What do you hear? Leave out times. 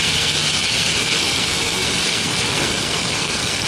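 Beef steak sizzling steadily as it fries in butter in a nonstick frying pan.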